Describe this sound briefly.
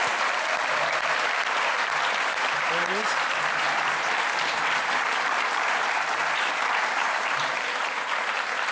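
An audience applauding steadily, with a couple of brief shouts over the clapping.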